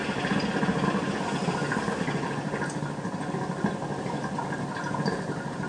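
Kaya PNX 590 hookah bubbling steadily as smoke is drawn through the hose, water gurgling fast in the glass base.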